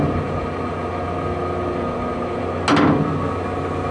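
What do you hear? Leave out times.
Hüdig Iromat II TD hose-reel irrigator's drum drive.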